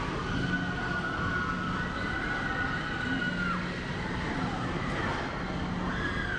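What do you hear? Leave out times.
Ride noise inside the darkened Space Mountain building from a moving PeopleMover car.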